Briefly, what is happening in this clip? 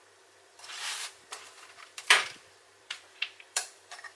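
Hands handling yarn and crochet materials on a work surface.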